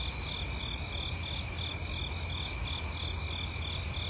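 Crickets and other night insects: a steady high trill with a chirp repeating about three times a second.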